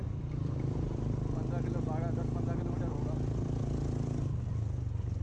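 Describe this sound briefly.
Motorcycle engine running steadily while being ridden, its pitch rising and falling several times.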